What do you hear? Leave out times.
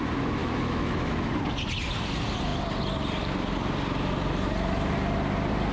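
Onboard sound of a go-kart racing round an indoor track: a loud steady drone whose motor note rises and falls as the kart speeds up and slows through the corners.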